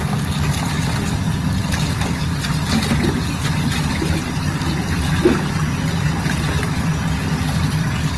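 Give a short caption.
Tap water running and splashing into a stainless steel sink as cooked noodles are rinsed and worked by hand in plastic colanders, with a few light knocks of the colanders.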